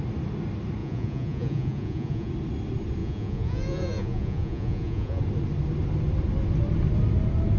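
Boeing 777 cabin noise while taxiing: a steady low rumble of the engines and rolling airframe, growing louder through the second half as a faint rising whine comes in while the engines spool up. About halfway through comes a brief high cry, like a voice.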